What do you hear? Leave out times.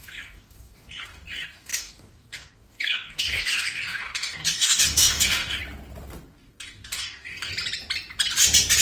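Budgerigars chattering and squawking in irregular bursts.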